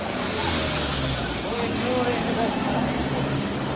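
A small van's engine running with a steady low hum, with people's voices chatting nearby.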